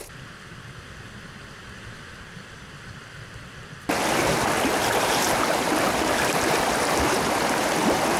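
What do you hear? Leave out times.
Running water.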